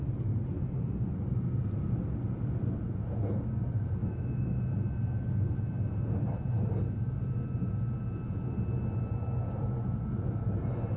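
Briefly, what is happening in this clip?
Running sound inside a JR Hokkaido 789-series electric motor car at steady speed: a continuous rumble of wheels on rail, with faint steady whines from the Toshiba IGBT VVVF inverter traction drive coming and going.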